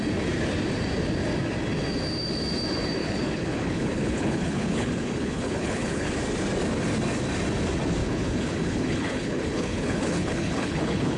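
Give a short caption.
Coal hopper cars of a CSX freight train rolling steadily through a level crossing: a constant rumble of steel wheels on rail with clickety-clack over the joints.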